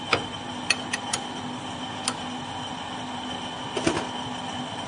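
Steady workshop hum with a few light metallic clicks and taps, scattered through the first half and a double click about four seconds in, as a chamfering tool is handled on the toolpost of a stopped metal lathe.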